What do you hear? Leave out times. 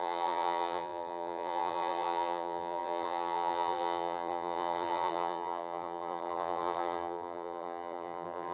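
Model class 37 diesel locomotive's sound: a steady diesel engine sound as the model pulls slowly forward.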